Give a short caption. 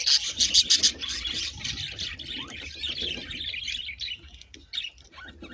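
A flock of budgerigars chattering continuously, a dense mix of quick warbling chirps and squawks, with scattered short clicks.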